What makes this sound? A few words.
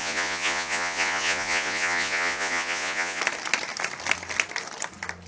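crowd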